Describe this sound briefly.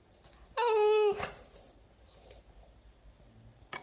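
Cavalier King Charles Spaniel giving one sharp bark.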